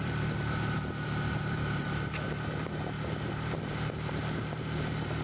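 Steady engine hum and road noise from a moving vehicle, running at an even pace with no change in pitch.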